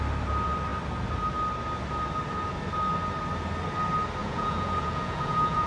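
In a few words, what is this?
forklift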